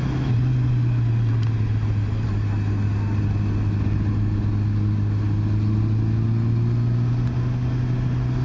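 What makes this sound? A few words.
motorcycle engine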